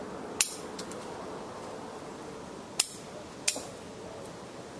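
Bonsai scissors snipping twigs from a Japanese white pine: three sharp snips, one about half a second in and two close together near the three-second mark.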